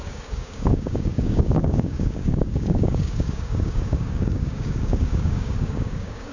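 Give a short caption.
A swarm of Asian honey bees buzzing as they are driven off their cluster on a branch with a leafy twig, over irregular low rustling and buffeting.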